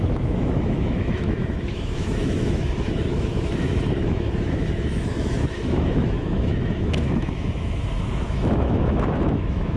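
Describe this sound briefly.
Heavy wind buffeting the microphone of an action camera carried on a moving BMX bike, a steady loud rumble.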